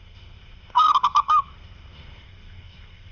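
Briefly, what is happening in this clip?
Zebra dove (perkutut) calling.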